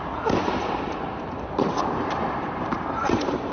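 Tennis rally: a tennis ball struck by strings, three sharp pops roughly a second and a half apart, the loudest near the end, with softer knocks between.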